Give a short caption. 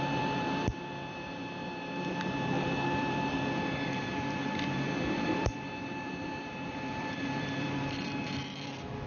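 Serviced electric fishing machine (high-power inverter) running on the bench: a steady high-pitched electrical whine over the hum of its cooling fan, mixed with rubbing and handling noise.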